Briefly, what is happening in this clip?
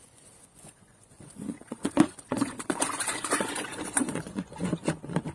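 Close handling noise.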